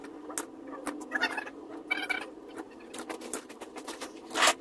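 Two pairs of pliers gripping and twisting the end of a lawnmower's thin steel control cable to wrap its loose strands together: faint scattered clicks and scratching, with a few brief scraping flurries.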